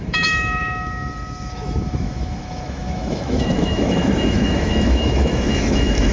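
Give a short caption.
Rail vehicle rumbling along.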